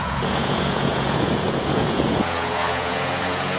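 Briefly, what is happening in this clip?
Ultralight aircraft engine running steadily at low power.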